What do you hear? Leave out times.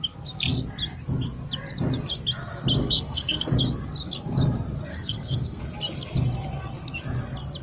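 White Leghorn chicks peeping.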